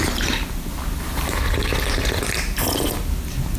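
Tea being sipped and slurped from small tasting cups: an airy slurp at the start, small mouth clicks, and another short breathy sound about two and a half seconds in.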